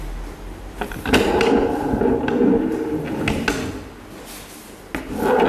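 Several sharp knocks and thuds as a person moves about and handles rope close to a camera resting on the floor, over a wavering tone that fades in the middle and returns near the end.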